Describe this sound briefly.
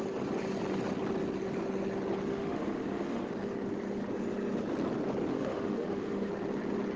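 Paramotor engine and propeller running steadily in flight, a constant drone that holds one pitch.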